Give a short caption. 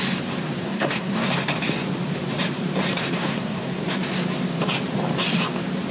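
Pen drawing on paper.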